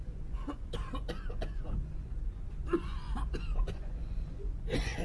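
A person coughing and clearing their throat in several short bursts: a cluster about half a second in, a longer one around the middle, and another near the end.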